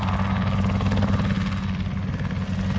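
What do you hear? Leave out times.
Heli-Sport CH-7 Kompress ultralight helicopter flying low, its modified Rotax 914 engine and rotor making a steady drone.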